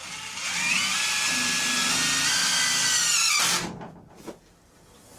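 Cordless drill running into a log rung: it spins up with a rising whine, runs steadily for about two and a half seconds, then stops.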